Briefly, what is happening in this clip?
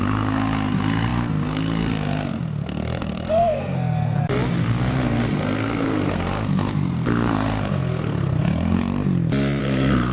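Small dirt bike engine revving hard as it is ridden, its pitch climbing and dropping over and over with the throttle.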